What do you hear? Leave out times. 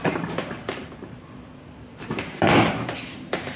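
Handling noise of a circuit board and multimeter test probes: light clicks and taps as the probe tips and gloved hands move over the board.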